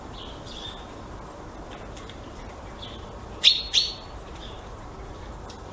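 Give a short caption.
Chaffinch calling.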